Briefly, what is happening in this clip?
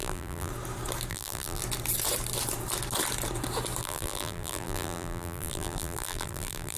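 Foil wrapper of a 2021 Panini Certified Football card pack crinkling and tearing as it is pulled open and handled by hand, in many irregular short crackles.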